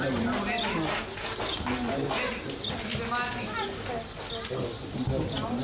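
Several voices calling and shouting on a youth football pitch, overlapping, with no clear words. A single sharp thud sounds about four and a half seconds in.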